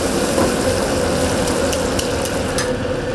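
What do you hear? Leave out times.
Chinese restaurant wok station: a steady roar with water running from a tap.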